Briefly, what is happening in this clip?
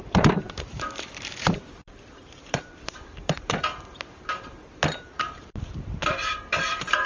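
Large knives chopping into green coconuts: irregular sharp chops through the husk and shell, one after another.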